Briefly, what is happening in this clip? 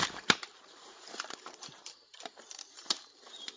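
Footsteps on the forest floor, each step rustling and crackling at an uneven pace, with a few sharper cracks among them.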